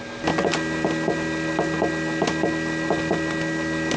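Control-panel buttons on a Hova-Bator 2370 incubator clicking as the temperature setting is pressed down toward 99.5 °F. There are about five press-and-release pairs of short clicks and a louder click near the end, over a steady electrical hum.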